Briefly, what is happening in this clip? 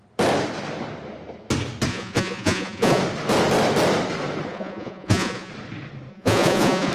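Black Cat Hot Mama 500-gram consumer fireworks cake firing its shots one after another, each a sharp bang that fades away.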